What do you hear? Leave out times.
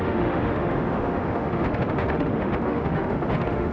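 Wind buffeting the microphone of a camera on a moving motorbike, a loud steady rumble, with the bike's engine and road noise blended underneath.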